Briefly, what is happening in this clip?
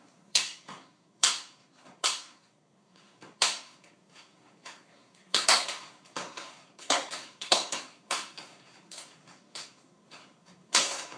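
Plastic screen bezel of a Toshiba Satellite Pro C650 laptop being prised off by hand, its retaining clips snapping loose in a long run of sharp, irregular clicks and cracks that come in clusters.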